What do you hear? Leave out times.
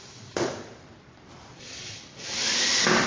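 Hands-on assembly of a laminated-wood single bed frame.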